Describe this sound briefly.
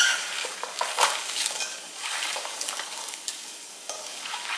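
Gloved hands tossing and mixing perilla leaf shoots with a wet chili-and-soy seasoning in a stainless steel bowl.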